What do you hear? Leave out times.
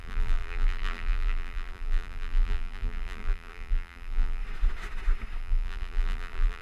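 2013 Trek Rumblefish Pro mountain bike ridden over a dirt singletrack, picked up by a chest-mounted action camera: knobby tyres rolling on dirt, small rattles and knocks from the bike, and a constant uneven low rumble of wind and bumps on the microphone.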